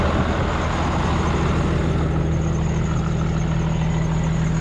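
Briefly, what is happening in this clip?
Cummins ISM inline-six diesel in a day cab truck idling steadily, heard up close over the engine.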